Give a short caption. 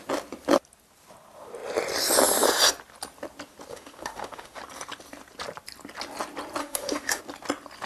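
Close-up mouth sounds of eating budae-jjigae with ramen noodles.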